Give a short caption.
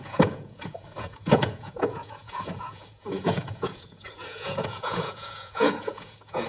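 A young man breathing heavily and unevenly, with moans, in the pain of heroin withdrawal.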